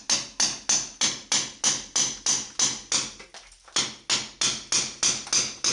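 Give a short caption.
Hammer striking a hand chisel to chip plaster off a wall.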